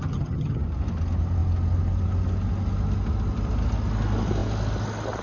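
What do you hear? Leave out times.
Toyota Hilux Vigo pickup driving on a dirt track, heard from on board.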